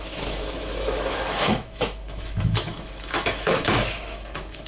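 A cardboard box being cut open with a knife along its taped seam: a scraping slice through tape and cardboard, then several sharp knocks and rasps as the box is handled.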